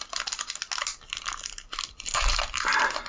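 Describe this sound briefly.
Foil wrapper of a Digimon Card Game booster pack being torn open by hand, crinkling and crackling.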